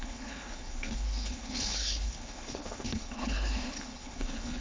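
Small metal parts being handled and fitted by hand at a bench vise: scattered light clicks, a short scrape about two seconds in, and a sharp click just after three seconds followed by a brief squeak.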